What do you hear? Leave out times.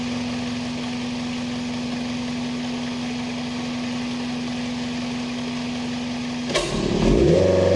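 A 2000 Toyota Previa's 2.4-litre four-cylinder engine idling.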